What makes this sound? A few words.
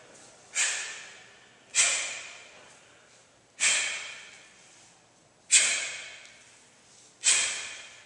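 breathing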